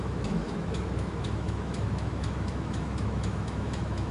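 Mechanical wind-up timer of a countertop electric oven ticking evenly, about four ticks a second, as it counts down a bake.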